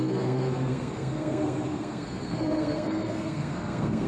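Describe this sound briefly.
Wuppertal Schwebebahn suspension railway car running along its overhead rail: a steady rumble of the wheels on the track.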